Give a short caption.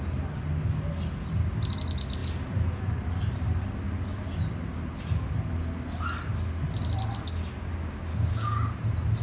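Caged red sunbirds singing.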